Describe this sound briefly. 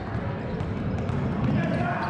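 Live sound of a basketball game in a gym: the ball bouncing on the hardwood court, with squeaks and the voices of players and crowd in a large hall.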